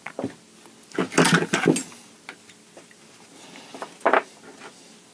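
Light clicks and clatter of Glock slide parts being handled during reassembly, with a louder run of clicks about a second in and another short one about four seconds in.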